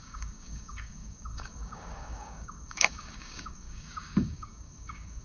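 Insects droning on one steady high note, with a string of short chirps over it. A sharp click comes about two and a half seconds in and a low knock about a second and a half later.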